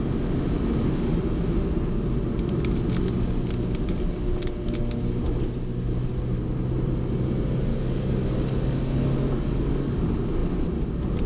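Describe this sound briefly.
Alfa Romeo 4C's turbocharged four-cylinder engine under way. Its note holds steady.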